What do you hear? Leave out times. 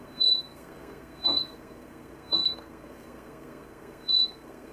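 Panasonic NE-1880 commercial microwave's keypad beeping as its buttons are pressed: nine short high beeps at irregular intervals, several with a faint click of the key, over a faint steady hum.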